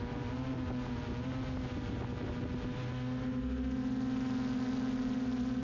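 Multirotor drone's motors and propellers humming steadily, the pitch wobbling slightly about half a second in and the hum growing stronger from about three seconds in as the drone changes its flight.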